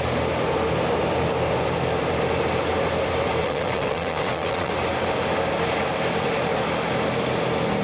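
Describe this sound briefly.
The four Lycoming ALF502 turbofans of a British Aerospace BAe 146-200 running at low power on the ground, giving a steady engine noise with a constant high-pitched whine.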